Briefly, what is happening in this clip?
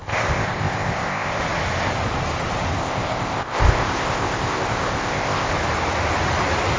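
Steady monsoon rain falling on garden plants and leaves, with a few louder single drips.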